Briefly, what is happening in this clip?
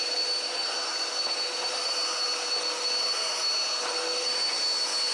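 Dirt Devil upright vacuum cleaner running with a steady high whine, its brushroll broken.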